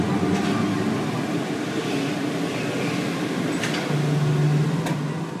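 Steady rushing noise of automatic tunnel car wash equipment, heard from inside the car, with a few sharp clicks in the second half. The noise drops away suddenly near the end.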